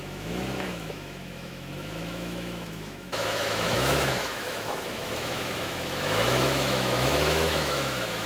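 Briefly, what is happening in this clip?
Jeep Renegade's engine revving up and down in repeated throttle blips as it crawls over rock ledges, with tyres clattering and scraping on the stone.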